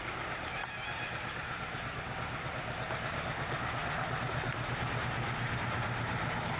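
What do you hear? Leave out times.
ALCO diesel locomotive passing at speed with a passenger train.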